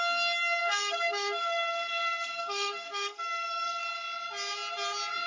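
Ambulance siren sounding: a steady high note broken about every two seconds by a pair of short notes at a different pitch.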